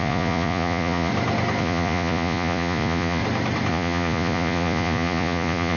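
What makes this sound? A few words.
diesel engine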